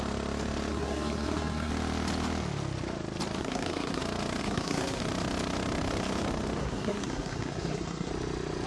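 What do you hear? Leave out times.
Honda ATC250ES Big Red three-wheeler's single-cylinder four-stroke engine running under load while towing a chained bundle of logs.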